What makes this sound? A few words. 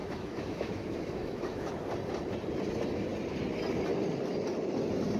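steam train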